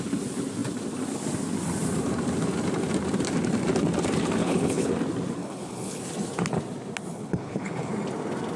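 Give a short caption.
Automatic car wash heard from inside the car: a steady rush of water spray and cloth brushes washing over the body, with scattered knocks as the brushes and wash equipment strike the car.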